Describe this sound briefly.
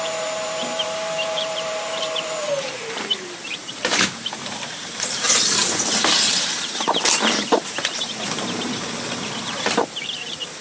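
A broody hen clucking quietly with her few-days-old chicks peeping softly around her, and two sharp taps.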